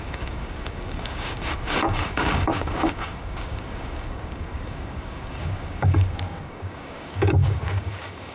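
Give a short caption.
A knife sawing through the crisp crust of a round loaf of bread on a wooden board, with crackling, scraping strokes and a few sharp knocks against the board.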